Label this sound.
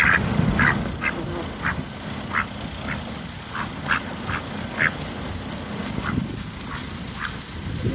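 duck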